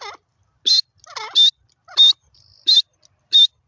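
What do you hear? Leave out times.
Grey francolin calling.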